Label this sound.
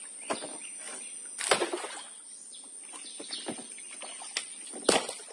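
stick on water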